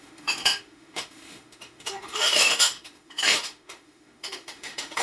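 Hard plastic parts of a vegetable chopper clattering and clicking as they are handled and searched through on the counter: a few sharp clicks, a longer rattle about two seconds in, another short rattle, then a run of quick clicks near the end.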